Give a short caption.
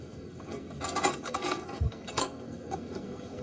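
Several sharp metal clinks and knocks of a spanner against the fittings of a diesel fuel injection pump on a test bench.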